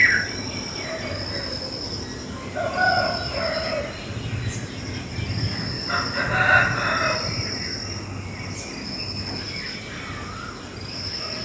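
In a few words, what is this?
birds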